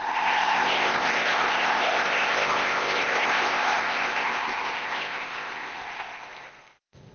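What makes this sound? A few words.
applause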